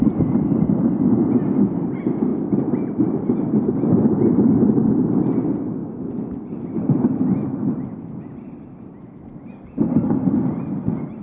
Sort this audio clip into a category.
Soundscapes > Urban